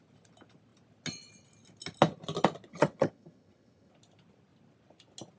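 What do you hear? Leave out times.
Ceiling fan's housing cover clinking and clanking against the fan motor as it is fitted up over it, with a short metallic ring at the first knock; a few lighter clicks follow.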